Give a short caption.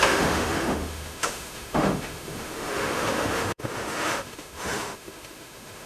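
Tall wooden display cabinet being pushed and shuffled across carpet into place: rubbing and creaking in several short stretches.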